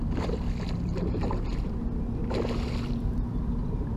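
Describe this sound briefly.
Hooked smallmouth bass splashing at the surface beside a kayak.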